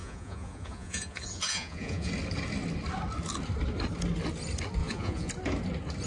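A sharp clink of tableware about one and a half seconds in, followed by faint small clicks and rustles of someone eating at a table.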